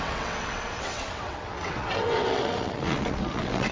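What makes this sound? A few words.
bus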